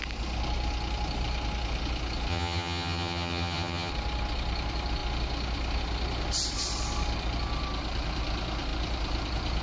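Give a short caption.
Wheel loader's diesel engine running steadily at a concrete batching plant.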